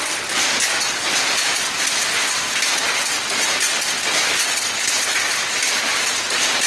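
Loom machinery clattering steadily: a dense, even rattle of many fine rapid clicks with no breaks.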